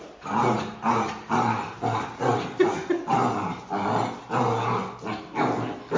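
Puppy growling and yapping in quick short bursts, two or three a second, as it challenges its own reflection in a mirror.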